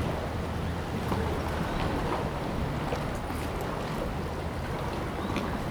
紅頭村, Ponso no Tao - Small pier
Small pier
Zoom H2n MS +XY